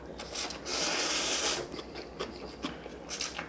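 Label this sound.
slurping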